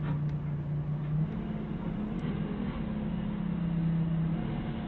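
Forklift engine running as the forklift drives slowly, heard from the driver's seat: a steady hum whose pitch steps up about one and a half seconds in, dips a little, and rises again near the end as the engine speed changes.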